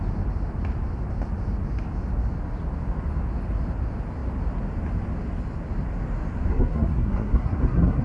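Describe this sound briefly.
Steady low rumble of outdoor ambience with distant road traffic, and a few faint clicks.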